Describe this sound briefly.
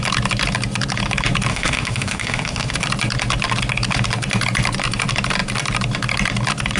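Steady typing on a custom 60% mechanical keyboard, a Tofu60 with a brass plate, EVA foam in the case and lubed, filmed Gateron Brown KS-3 tactile switches.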